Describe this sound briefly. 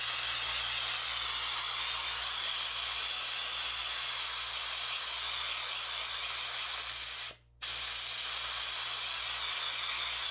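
Air-powered bucket washer's hand spray wand, driven by shop compressed air, blasting soapy water onto a mini bike's wheel and engine.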